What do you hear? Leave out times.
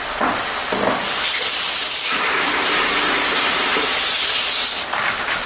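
A couple of light knocks.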